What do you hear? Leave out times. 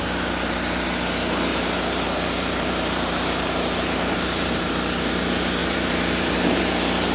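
Pressure washer running steadily with its small gas engine humming, while the spray wand blasts water onto a carpet, a hiss of spray that swells and fades as the jet moves.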